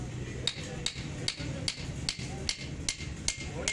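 Hand hammer striking the steel collar on top of a truck rear wheel hub: about a dozen quick metal-on-metal taps, two to three a second, each with a short ring.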